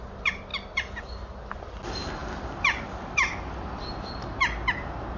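Jackdaw giving short, clipped calls, about seven in all, the first three in quick succession and the rest in pairs, over a low steady background rumble.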